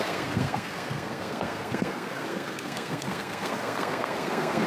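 Sea water washing and lapping against shoreline rocks, a steady rushing noise, with two light knocks about one and a half seconds in.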